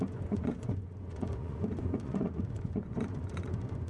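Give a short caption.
Worn sway-bar end links knocking as the car drives over uneven road: a quick, irregular series of clunks over a steady low road rumble, heard inside the car's cabin. The knocking is the sign of end links worn at their joints.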